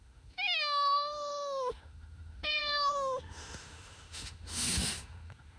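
Tabby cat meowing twice, a longer call and then a shorter one, each rising at the start and then sliding down in pitch, while nosing at a ground squirrel hidden behind stored gear. A short rustle follows about four and a half seconds in.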